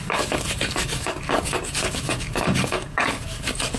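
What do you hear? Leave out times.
Pestle crushing and grinding shallots and garlic in a mortar (cobek): an uneven run of knocks and scrapes as a spice paste is ground.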